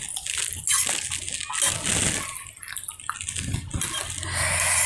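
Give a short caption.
Eating sounds: chewing.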